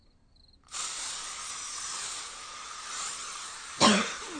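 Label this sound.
aerosol spray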